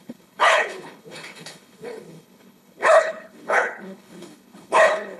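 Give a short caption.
A dog barking from another room.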